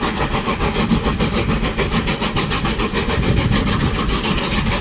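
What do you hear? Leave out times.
USATC S160 2-8-0 steam locomotive working an approaching train, its exhaust beating rapidly and steadily with a hiss of steam.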